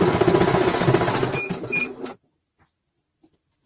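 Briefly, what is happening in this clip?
CNY portable computerized embroidery machine stitching on a test stitch-out, its needle mechanism running in a fast steady rhythm.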